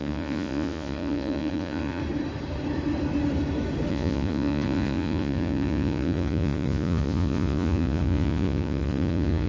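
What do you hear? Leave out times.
Long mixed freight train of hopper cars and boxcars rolling past quickly: a steady loud rumble and clatter of steel wheels on the rails.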